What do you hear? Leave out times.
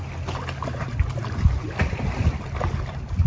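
Water lapping and splashing around the boulder and boat, with wind buffeting the microphone in low thumps and a steady low hum underneath.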